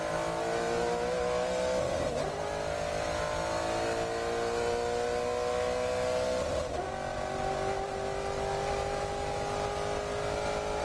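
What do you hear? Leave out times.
On-board sound of a Ford Mustang race car's V8 engine under full throttle.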